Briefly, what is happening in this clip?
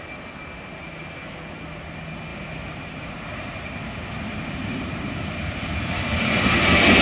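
Boeing 737-800's CFM56-7B jet engines at takeoff power, a steady rumble and whine growing louder as the airliner accelerates down the runway.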